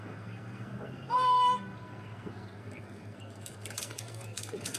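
A single loud, high-pitched held call about one and a half seconds in. From about four seconds in, a growing clatter of boots and rifles as the platoon of soldiers breaks formation and moves off across the pavement.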